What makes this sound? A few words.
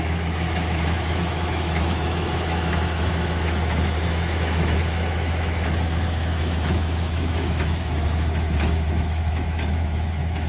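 tractor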